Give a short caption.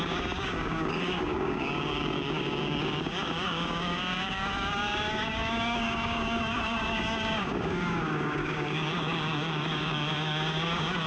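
Racing go-kart engine at full throttle under race conditions.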